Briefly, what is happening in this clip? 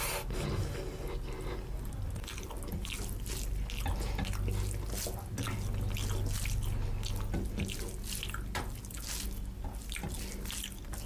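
Close-miked eating of rice and fish curry by hand: wet chewing and lip-smacking clicks throughout, with fingers squishing rice in gravy.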